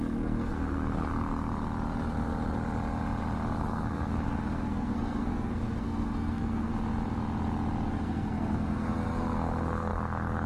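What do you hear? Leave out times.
Benelli TRK 502X parallel-twin motorcycle engine running steadily while riding at road speed.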